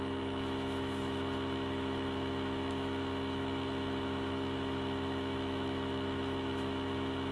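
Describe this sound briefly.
Steady electrical mains hum, a stack of constant tones, with a few faint clicks from a plastic CD case being handled.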